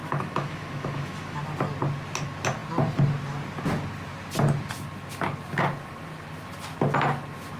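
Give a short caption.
Irregular knocks and clanks of metal engine parts and tools being handled in a truck-engine workshop, over a steady low hum.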